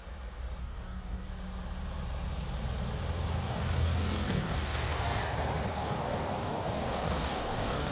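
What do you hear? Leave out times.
Pair of English Electric Class 37 diesel locomotives top-and-tailing a Network Rail test train, passing at speed.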